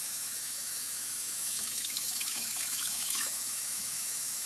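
Kitchen tap running steadily into a stainless steel sink as fruit is rinsed under it, with a few faint knocks partway through.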